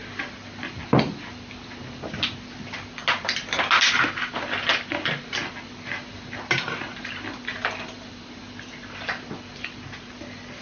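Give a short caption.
Eating sounds: a metal spoon and fork clinking and scraping against soup bowls, with slurping of noodle soup.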